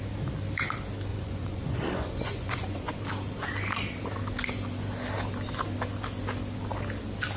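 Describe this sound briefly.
Close-up mouth sounds of a person biting into and chewing a soft steamed momo dumpling: scattered wet smacks and small clicks throughout.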